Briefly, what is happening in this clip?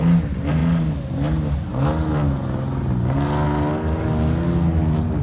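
Pickup truck engine revving up and down in quick pulses as it churns through a mud pit.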